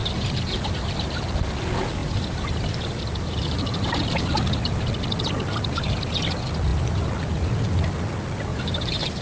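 Outdoor ambience: a low, steady rumble with scattered high chirps of birds, and one sharp click about one and a half seconds in.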